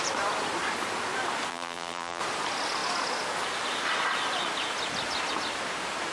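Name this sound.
tennis racket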